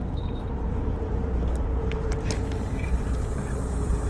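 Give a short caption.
Steady low outdoor rumble, with a few light clicks.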